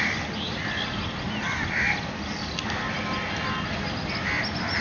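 Crows cawing repeatedly, short harsh calls coming in quick runs with a pause of about two seconds in the middle.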